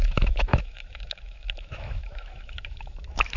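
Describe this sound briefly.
Underwater sound through a submerged action camera.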